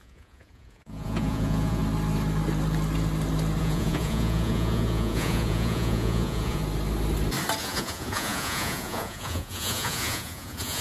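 The engine of a crane lifting a bulk bag comes in suddenly about one and a half seconds in, running at a steady hum, and cuts off sharply about seven and a half seconds in. Irregular crunching and rustling follow as the bag of foamed-glass gravel is handled and its load spills out.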